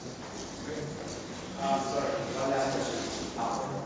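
Indistinct speech, a man's voice, which picks up about two seconds in.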